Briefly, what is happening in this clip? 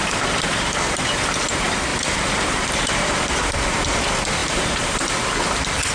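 Low, steady rumble of a Hino dump truck's diesel engine running while the hydraulic hoist tips the loaded bed.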